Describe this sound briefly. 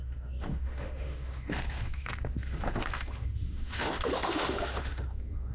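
Hooked pike splashing and thrashing in shallow water as it is drawn into a landing net, in a series of short splashes.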